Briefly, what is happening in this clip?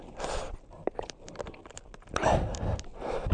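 Crunching and rustling from handling the tow rope and moving about in snow, with a few clicks.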